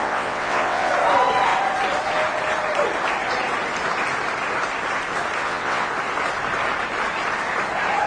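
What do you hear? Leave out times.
Audience applauding: steady clapping that carries on without a break.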